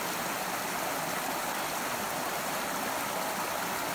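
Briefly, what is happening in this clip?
A stream running over rocks: a steady, even rush of flowing water with no breaks or changes.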